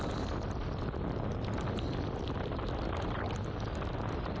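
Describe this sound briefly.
Wind buffeting the microphone on a moving big motorcycle, with engine and road noise beneath, loud and steady.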